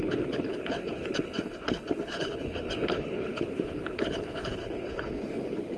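A few small clicks and scrapes from a hard plastic minnow lure and its line snap being handled close to the microphone, over a steady outdoor hiss.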